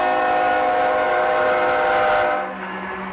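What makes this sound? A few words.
locomotive horn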